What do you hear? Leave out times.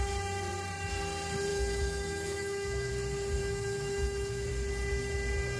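A 2.2 kW CNC router spindle running at speed while milling an engraving, giving a steady high whine with an uneven low rumble underneath.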